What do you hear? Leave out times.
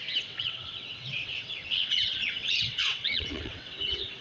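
Rose-ringed parakeets chattering: a dense, unbroken stream of short high chirps and calls.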